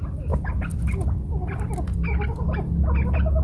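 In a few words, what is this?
chukar partridge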